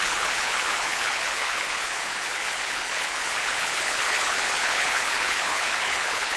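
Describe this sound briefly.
Concert-hall audience applauding after a symphony's final chord.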